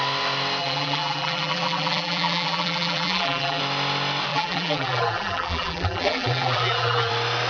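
Car engine revving hard during a burnout, held steady at high revs while the tyres spin. About four and a half seconds in, the revs fall steeply for a second or so, then jump straight back up.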